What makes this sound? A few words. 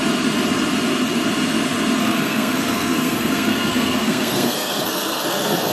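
aircraft engine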